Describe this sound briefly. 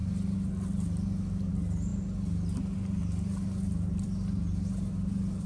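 A steady low drone like a running engine, with a few faint clicks and high chirps over it.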